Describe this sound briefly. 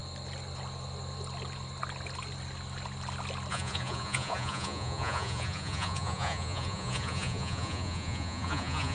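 Hands sloshing and groping in shallow muddy water.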